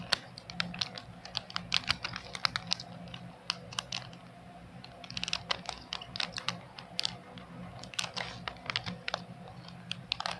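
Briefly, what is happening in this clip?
Handling noise close to the microphone: irregular light clicks and taps, some in quick clusters, over a steady low hum.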